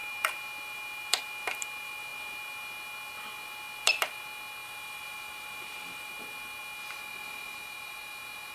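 Buttons on a T-890 BGA rework station's control panel pressed several times: six short clicks in the first half, the last two about four seconds in, over a steady high-pitched whine.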